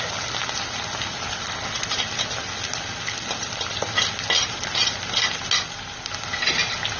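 Chopped onion frying in hot oil in an aluminium pot: a steady sizzle with scattered sharp crackles, most of them from about three and a half seconds in.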